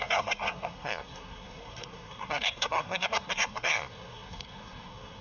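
Red-breasted parakeet giving rapid, harsh squawking chatter in two bursts, one at the start and another about two and a half seconds in, while being handled and stroked.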